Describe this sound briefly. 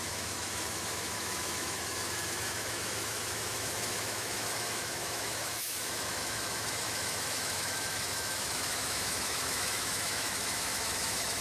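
Norfolk Southern GE diesel freight locomotives passing close by, engines running with a steady low rumble under continuous wheel and rail noise.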